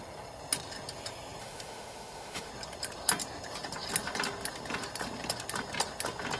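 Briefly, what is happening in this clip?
Coleman gasoline camp stove's fuel tank being pressurised by hand.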